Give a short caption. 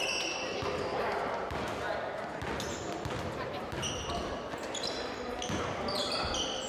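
Basketball being dribbled and bounced on a hardwood gym floor, short sharp knocks scattered through, under players' and spectators' voices calling out in a large, echoing hall.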